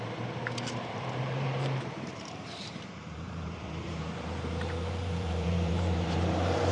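A motor running with a steady low hum that grows slightly louder toward the end, with a few faint clicks over it.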